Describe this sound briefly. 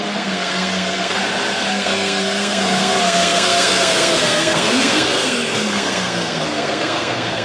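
Turbocharged Farmall pulling tractor engine running hard under load.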